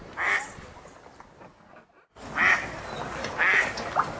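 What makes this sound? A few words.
duck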